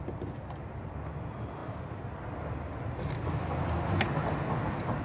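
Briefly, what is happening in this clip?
Scattered sharp clicks and taps of a screwdriver and hands working among metal parts and wiring.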